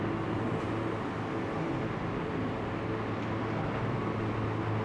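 Steady low hum with an even hiss, the constant background drone of the room's machinery, with no change throughout.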